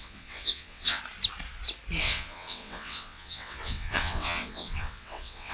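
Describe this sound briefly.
Domestic chick peeping repeatedly.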